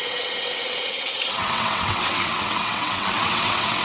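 A steady, even hiss with no tune or voice in it. A faint low rumble joins about one and a half seconds in.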